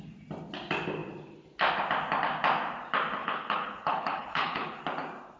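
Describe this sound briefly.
Skirting tiles being tapped down into fresh mortar with a hand tool. A few scattered knocks come first.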